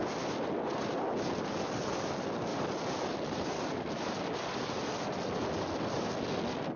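Wind buffeting the camera microphone: a loud, steady rushing noise that dies away near the end.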